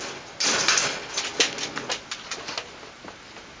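A Giant Schnauzer stepping into a wire crate and settling onto its cushion: rustling of the bedding and the dog's coat, with a few light clicks and knocks against the crate. It quietens toward the end as the dog lies still.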